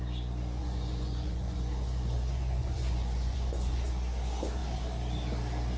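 A steady low machine hum with several even tones, coming in abruptly at the start, with two faint knocks about three and a half and four and a half seconds in.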